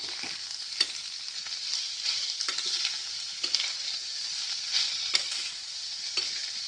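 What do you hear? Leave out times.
Julienned carrots and capsicum stir-frying in hot oil in a wok: a steady sizzle with the spatula scraping and clicking against the pan.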